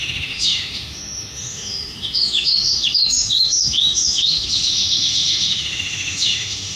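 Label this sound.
bird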